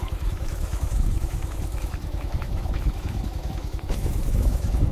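Wind buffeting the microphone: a low, fluttering rumble that gets stronger about four seconds in.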